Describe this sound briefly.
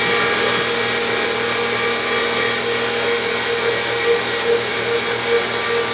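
Benchtop CNC mini mill cutting metal with a three-flute carbide end mill on a deep roughing pass: the spindle whines steadily while the cutter bites into the stock.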